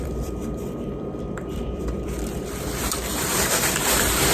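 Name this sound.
plastic bag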